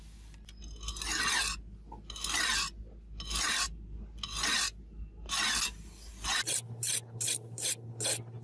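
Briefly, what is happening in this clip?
A hand-forged steel butcher's cleaver is stroked across a wet Norton sharpening stone, scraping and rasping.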